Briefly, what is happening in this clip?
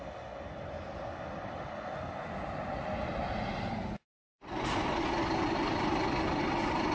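A bus engine running close by with road noise, a steady mechanical drone.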